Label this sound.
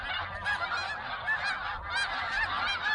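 snow goose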